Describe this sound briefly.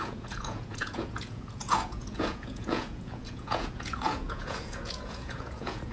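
Raw marinated shrimp being peeled by hand and eaten: irregular sharp crackles of shell breaking, with chewing.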